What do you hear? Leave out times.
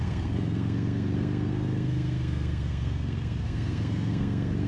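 A 2003 Harley-Davidson Road King's fuel-injected Twin Cam 88 V-twin engine and exhaust under way.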